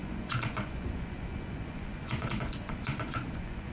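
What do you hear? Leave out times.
Computer keyboard typing in short irregular bursts of keystrokes.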